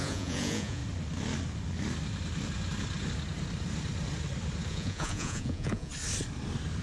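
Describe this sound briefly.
Kawasaki KFX 700 quad's V-twin engine running at low revs.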